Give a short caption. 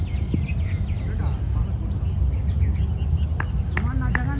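Insects trilling steadily at a high pitch.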